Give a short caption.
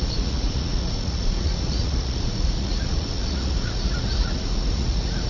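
Steady low hiss and rumble of an outdoor camera microphone, with a few faint, short, scattered bird chirps.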